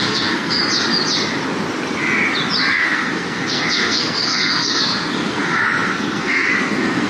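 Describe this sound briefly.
Birds calling at dawn.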